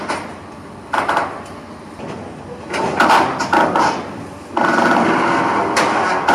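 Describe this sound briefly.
Excavator-mounted Indeco ISS 45/90 hydraulic steel shear cutting into a steel bridge truss.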